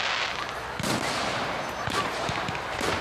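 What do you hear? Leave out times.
Fireworks display.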